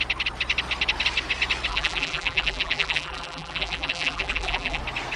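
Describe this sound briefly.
Insects trilling in a steady chorus.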